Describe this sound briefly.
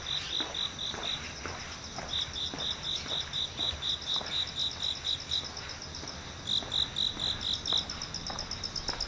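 Insects chirping in long rapid trills that pause briefly now and then, over a steady high buzz.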